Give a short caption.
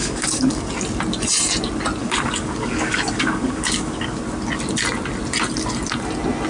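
Close-up eating sounds of two people chewing creamy chicken pastel and rice eaten by hand.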